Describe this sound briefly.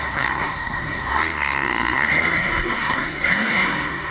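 Honda motocross bike's engine, heard from the rider's helmet, revving hard up and down through the gears.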